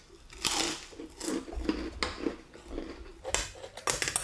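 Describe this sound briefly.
Mukbang eating sounds: a spoon and fork clinking and scraping on a plate, with chewing and the crunch of a fried cracker being bitten, in sharp irregular clicks and crackles.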